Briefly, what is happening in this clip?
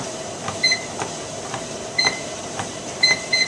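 Life Fitness treadmill running at walking speed.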